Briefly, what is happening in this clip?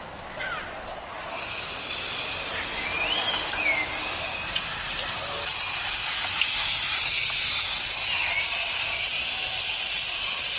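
Birds chirping outdoors over a steady high hiss that shifts level abruptly several times.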